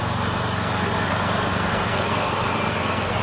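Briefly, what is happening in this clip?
Lifan petrol engine of a walk-behind brush mower running steadily under load as the mower cuts through tall, thick grass.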